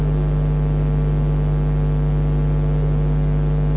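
Steady electrical mains hum on a live broadcast audio line: a low, unchanging tone with a ladder of evenly spaced overtones and a faint hiss.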